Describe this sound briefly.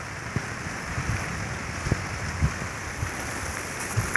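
A steady rushing hiss of outdoor noise.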